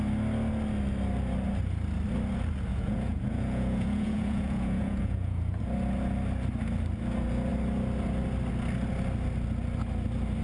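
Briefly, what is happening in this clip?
ATV engine running continuously under load while riding a muddy trail, its pitch rising and falling a little with the throttle, over steady wind and trail noise.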